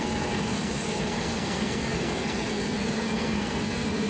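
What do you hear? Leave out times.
A freight train's covered hopper cars rolling past: a steady rumble of steel wheels on rail with clicking over the rail joints.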